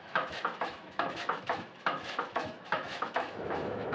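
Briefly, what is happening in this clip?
A blacksmith's forge heating iron, with a steady rushing noise.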